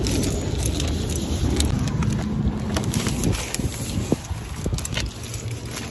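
Low, steady rumble as heard inside a moving car, with scattered light clicks and knocks.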